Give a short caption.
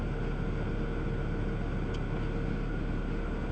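Steady road and engine noise of a semi-truck cruising on the highway, heard from inside the cab: an even low rumble with a faint steady hum.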